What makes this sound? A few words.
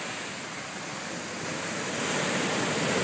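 ocean surf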